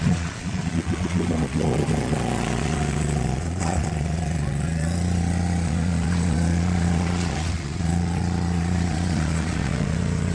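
Kawasaki Brute Force 750 ATV's V-twin engine revving hard under heavy load as the quad is forced through deep mud and water. The revs are ragged at first, climb about halfway through, dip briefly, then hold high. A single sharp knock comes about three seconds in.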